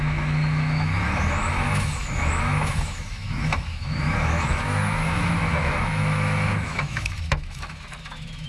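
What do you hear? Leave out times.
Formula Offroad buggy's engine running hard under load up a steep hill climb, heard from inside the open cockpit, with a high whine that rises and falls with the revs.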